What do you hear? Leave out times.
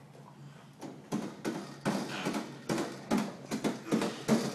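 Hard plastic toys on a baby activity centre clattering and rattling in a rapid run of clicks and knocks.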